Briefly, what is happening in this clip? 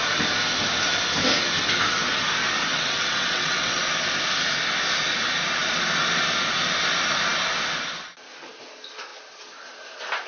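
Handheld shower head spraying water onto a kitten and a tiled shower floor.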